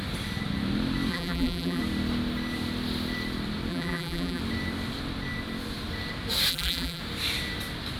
Beichen St., Magong City - Garbage truck
Garbage truck, Next to the market
Magong City, Penghu County, Taiwan, 21 October, ~13:00